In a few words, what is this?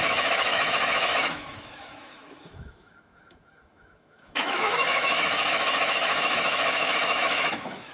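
truck engine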